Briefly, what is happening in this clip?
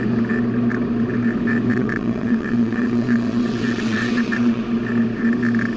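Steady mechanical hum at an unchanging pitch over a rushing noise, with a few brief swells of higher hiss.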